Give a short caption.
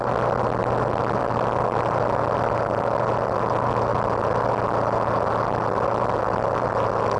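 Steady road noise and engine hum of a vehicle cruising through a road tunnel, an even rushing noise with a steady low hum underneath, unchanging throughout.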